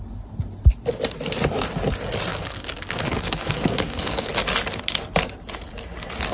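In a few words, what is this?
paper wrap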